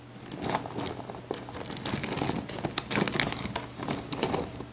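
Small plastic Gormiti figures clicking and rustling against each other and the cardboard as hands rummage through a box full of them: a steady run of small clicks and rustles.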